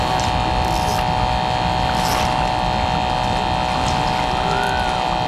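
A steady mechanical hum made of several even, unchanging tones over a low noisy wash, with no clear events in it.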